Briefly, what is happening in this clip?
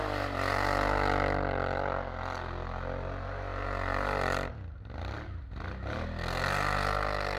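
Bombardier 800 cc ATV's V-twin engine revving in repeated bursts as it accelerates through snow.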